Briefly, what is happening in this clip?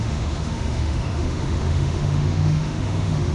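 Wind buffeting an action camera's microphone.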